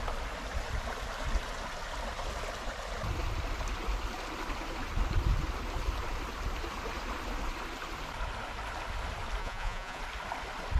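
Small brook running steadily over its bed, a continuous burbling wash of water, with a few low thuds scattered through.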